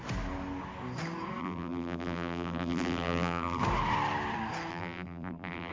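Drift car sliding: the engine is held at high revs, its pitch stepping up and down, while the tyres squeal, loudest about three and a half seconds in.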